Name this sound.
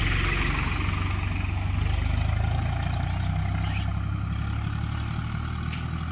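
tractor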